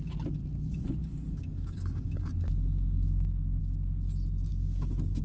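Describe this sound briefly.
Vehicle engine and tyre rumble heard from inside the cab while driving on snow-covered streets, with scattered light rattles and clicks.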